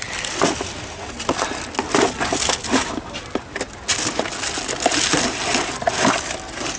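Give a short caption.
Plastic wrap and paper packaging being crinkled and torn off a cardboard box, with irregular rustling and sharp crackles.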